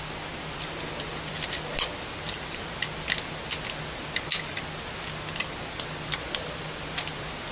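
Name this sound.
pistol parts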